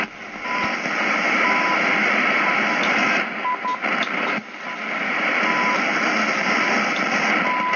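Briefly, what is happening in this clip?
CHU Canadian time-signal station received in AM on an Icom IC-735 HF transceiver.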